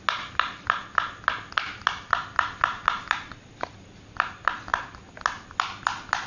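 Silicone pop-it fidget toy bubbles pushed in one after another with a fingertip: crisp little pops, about three a second. There is a short pause near the middle before a second run of pops.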